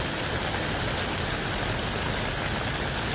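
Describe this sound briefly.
Steady rain falling under a tree onto wet ground and a puddle, with scattered single drops ticking through the hiss.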